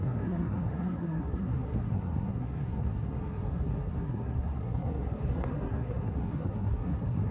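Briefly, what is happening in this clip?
Airbus A320neo cabin noise in the climb, heard inside the cabin: a steady low rumble of the engines and airflow.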